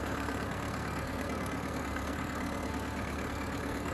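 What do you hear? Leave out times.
Ford farm tractor's engine running steadily at an even speed while the tractor is driven forward.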